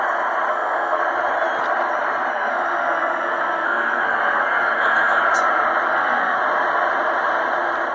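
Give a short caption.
Muffled, steady roar of a large formation of RAF Typhoon fighter jets passing overhead.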